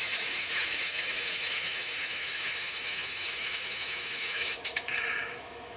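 A 4-ohm tweeter overdriven through a passive crossover at about 200 watts, giving out a loud, harsh hiss-like sizzle of high frequencies. About four and a half seconds in it crackles and cuts out, the sign of the overloaded tweeter burning through.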